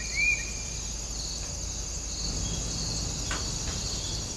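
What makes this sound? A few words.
insect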